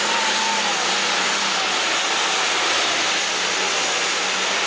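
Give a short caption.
Turbocharged diesel engine of an International 1066 super stock pulling tractor at full throttle, running loud and steady as it drags the weight-transfer sled down the track.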